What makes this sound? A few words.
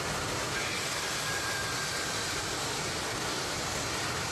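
steam locomotive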